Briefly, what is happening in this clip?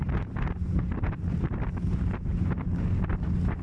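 Wind buffeting the microphone aboard a small open boat moving across a lake. A faint steady low hum runs underneath.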